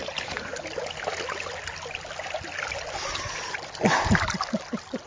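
Shallow creek water trickling over gravel; about four seconds in, a hand splashes into the water and lifts out, followed by a quick run of small watery plinks.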